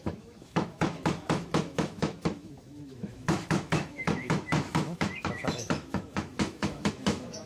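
Kitchen knife chopping fruit on a cutting board: quick, even knocks at about four a second, in two runs with a short pause between them.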